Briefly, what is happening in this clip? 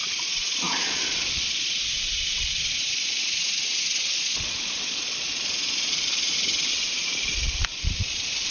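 A steady, dense high buzzing of an insect chorus in the creekside trees.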